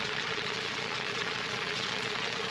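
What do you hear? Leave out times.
Farm ute driving along a wet, muddy paddock track, close beside a wheel: a steady hiss of tyres through wet grass and mud over the low hum of the engine.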